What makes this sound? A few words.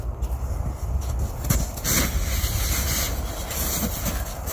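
snow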